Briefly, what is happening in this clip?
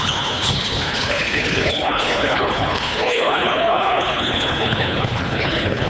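Basketball gym sound: a ball bouncing on a hardwood court, with players' voices and shouts echoing through a large hall.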